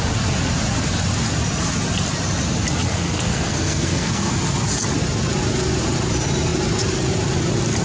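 Steady low outdoor rumble with no clear events, and a few faint clicks.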